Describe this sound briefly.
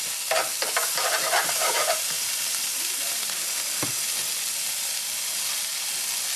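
Sliced bell peppers and minced garlic sizzling in butter in a nonstick skillet, a steady hiss. A few knocks and clatters break in.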